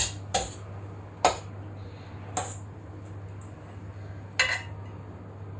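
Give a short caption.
Steel cake scraper and palette knife clinking and tapping against a metal cake turntable and bowl while frosting is smoothed.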